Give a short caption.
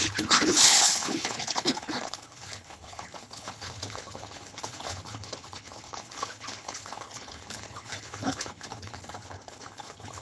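A flock of Muscovy ducks and hens pecking and dabbling at crushed-grain feed in a dish, a dense, irregular patter of beak clicks.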